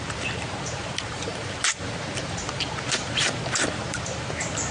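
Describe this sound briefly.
Eating sounds close up.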